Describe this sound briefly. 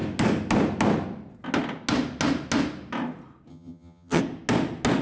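Rusted steel cab door of a Citroën U23 truck being knocked off hinges that are rusted into place.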